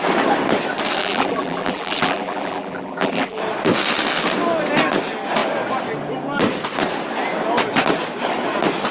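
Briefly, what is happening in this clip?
Aerial fireworks bursting in a continuous barrage.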